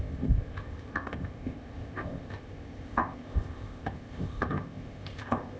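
A scattering of light clicks and taps at uneven intervals, about a dozen in all, over a low background rumble.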